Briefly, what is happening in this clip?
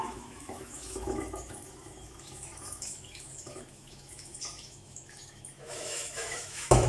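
Rinse water trickling and dripping from a bowl of washed glutinous rice into a stainless steel sink as the rice is drained.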